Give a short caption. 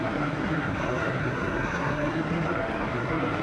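Sport motorcycle cruising at a steady speed, its engine a steady drone under heavy wind rush on the microphone.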